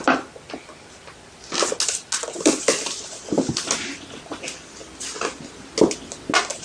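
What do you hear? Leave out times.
Kittens' claws scrabbling and scratching on a plastic slide: a quick, irregular run of short scratches, pats and light knocks as they climb and slide down.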